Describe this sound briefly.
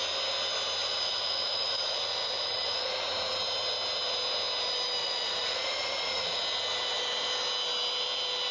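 Metabo KT 18 LTX 66 BL cordless plunge saw running along its guide rail, cutting straight through a tongue-and-groove softwood door board, with a cordless dust extractor running on its hose alongside. A steady high motor whine that starts abruptly and holds throughout, its pitch dipping briefly a few times under load.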